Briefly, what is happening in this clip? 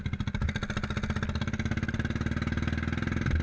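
Racing lawnmower's small petrol engine catching and running.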